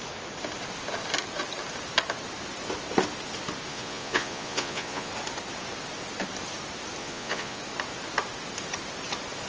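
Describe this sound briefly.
Scattered light clicks and ticks of a small Phillips screwdriver backing out the screws of a 15-inch MacBook Pro's aluminium bottom case, over a low steady hiss.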